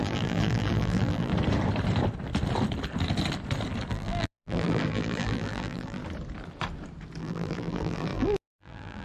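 Small wheels of a hard-shell suitcase rolling over rough paving, a steady rumble with rattling clicks. It cuts off abruptly about four and a half seconds in, and quieter outdoor noise follows.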